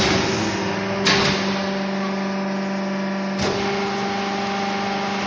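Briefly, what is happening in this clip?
Fly ash brick-making machine running.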